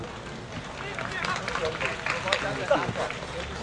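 Indistinct voices of people talking in the background, over the soft hoofbeats of a horse cantering on a sand arena.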